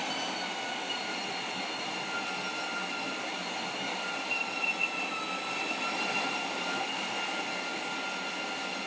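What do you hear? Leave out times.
Electric-motor-driven grain mill running steadily with a high whine, milling malted barley from its hopper. The pitch dips and recovers slightly along the way.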